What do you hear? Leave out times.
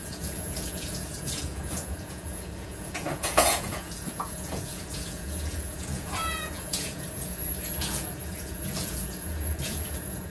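Dishwashing at a stainless-steel sink with the tap running: scattered clinks and knocks of plastic dishware.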